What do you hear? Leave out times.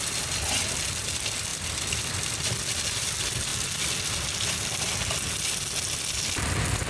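Food sizzling in a frying pan over a portable gas stove, with the burner's steady hiss.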